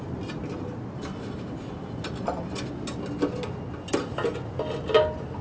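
Light clicks and taps from a metal kerosene lantern and its wire being handled. In the second half come several sharper metallic clinks that ring briefly as the lantern is tipped onto its side.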